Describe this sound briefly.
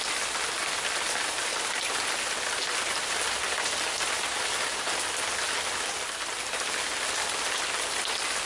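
Steady rain: a dense hiss of falling rain with scattered sharp drop ticks.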